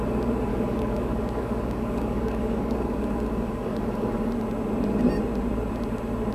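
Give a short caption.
Diamond DA40's four-cylinder piston engine and propeller droning steadily in the cockpit on final approach, heard as a low, even hum.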